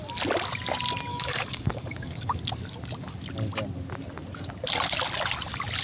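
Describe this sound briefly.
Shallow muddy water sloshing, with scattered small splashes and clicks.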